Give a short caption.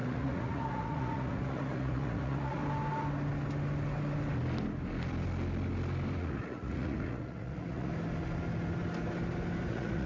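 Lotus sports car's engine heard from inside the cabin while driving on track, running at steady revs.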